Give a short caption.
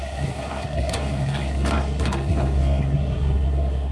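2017 John Deere 50G mini excavator's diesel engine running as the boom, arm and bucket are worked. It swells louder in stretches over a steady whine, with scattered sharp knocks.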